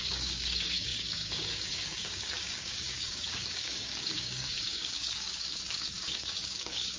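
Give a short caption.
Sliced garlic, onion and curry leaves sizzling in hot oil in a wok, with fenugreek seeds and black pepper.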